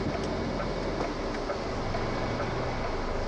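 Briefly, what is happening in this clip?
Diesel engine of a DAF LF truck idling, heard from inside the cab.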